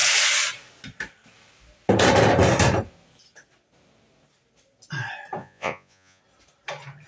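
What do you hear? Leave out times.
Kitchen pot sounds: a metal lid lifted off a steel saucepan and set down on the stove.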